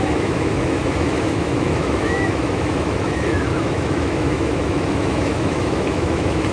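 Steady rushing of a swollen, flooding river, with wind rumbling on the microphone.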